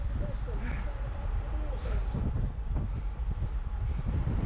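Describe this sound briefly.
Wind buffeting the microphone of a handlebar-mounted camera on a road bike ridden at race speed.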